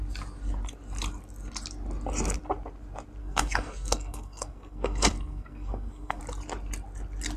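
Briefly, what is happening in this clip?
Close-miked chewing and biting of roast suckling pig (lechon de leche), with many short sharp mouth clicks and smacks throughout; a faint steady hum runs underneath.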